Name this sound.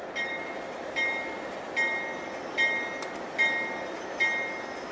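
locomotive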